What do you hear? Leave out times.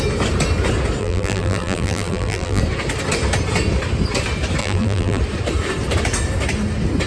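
Freight train cars rolling past at close range: covered hoppers, a tank car and open coal gondolas. Steel wheels on rail give a steady low rumble with a dense run of clicks and clacks as the wheels cross rail joints.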